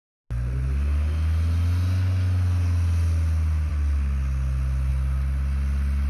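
A motor vehicle's engine running loud and close after half a second of dead silence, its pitch lifting slightly and settling back a couple of seconds in.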